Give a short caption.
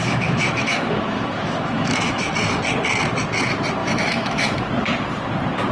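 Wet slate pencils being rubbed clean by hand over a bowl of water: runs of quick, scratchy rubbing strokes.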